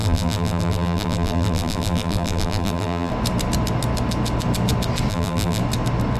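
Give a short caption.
Laser engraver running a stippling pass on an airsoft gun grip: a steady hum with a thin high tone over fast, even ticking.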